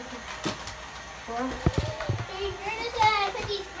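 Children talking. About two seconds in there is a short, sharp knock.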